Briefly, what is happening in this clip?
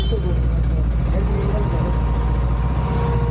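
Motorcycle engine idling with a steady low hum.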